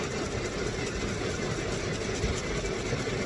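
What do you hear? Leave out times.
Automatic car wash heard from inside the car's closed cabin: a steady, dense rush of water spraying against the body and windows, with the wash machinery humming under it.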